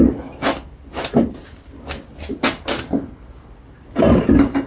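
Irregular knocks and scrapes as a tractor rear wheel with a new tyre is handled and lined up on the axle hub, the wheel rim knocking against the hub. The loudest knock comes about four seconds in.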